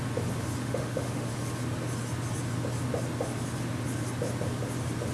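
Dry-erase marker writing on a whiteboard: short squeaks and scratchy strokes as words are written, over a steady low room hum.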